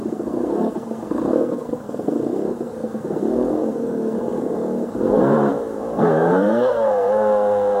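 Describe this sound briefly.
Yamaha YZ dirt bike engine revving as the bike approaches, the pitch rising and falling.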